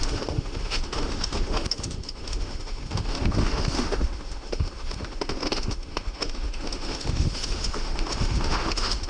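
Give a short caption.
Giant Anthem X mountain bike descending a wet, muddy, rocky track at speed: wind buffeting the action camera's microphone, tyres rolling through mud and stones, and frequent irregular knocks and rattles from the bike over the rough ground.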